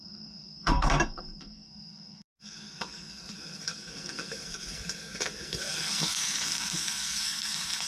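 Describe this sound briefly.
Mackerel and filefish sizzling as they fry in oil in a frying pan.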